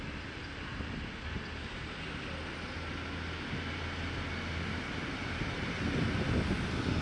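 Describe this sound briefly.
Class 156 diesel multiple unit pulling away and passing close, its underfloor Cummins diesel engines running under power with a steady low drone.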